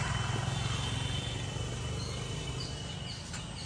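A steady low rumble that slowly fades, with a few faint, short, high chirps in the second half.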